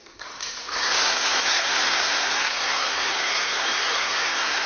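Large audience in gymnasium bleachers applauding, building up over the first second and then holding steady, with a brief high whistle from the crowd in the middle.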